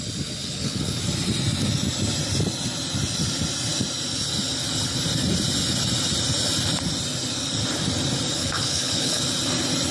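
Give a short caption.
Wind buffeting the microphone: an uneven low rumbling rush that swells and dips.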